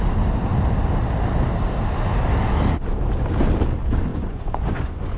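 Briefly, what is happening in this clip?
Car driving, with steady tyre and wind noise over a low rumble.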